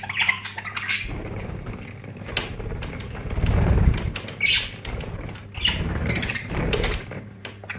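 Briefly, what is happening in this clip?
Pet budgerigars chirping and squawking in short, irregular bursts, with wing flapping as they bathe and flutter.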